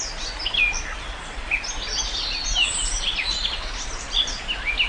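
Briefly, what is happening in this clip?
Several songbirds singing at once, a dense overlapping chorus of short high chirps and trills that never lets up, over a faint steady low hum.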